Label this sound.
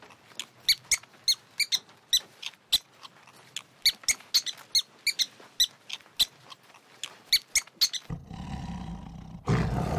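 tiger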